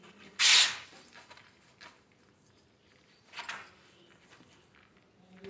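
A woolen slipper being pulled onto a foot and adjusted by hand: fabric rustling and scuffing in a few short bursts, the loudest about half a second in, with faint high jingling in between.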